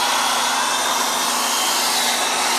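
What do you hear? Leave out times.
MTM foam cannon on a pressure washer spraying a steady stream of foam: an even hiss of spray with a steady hum underneath.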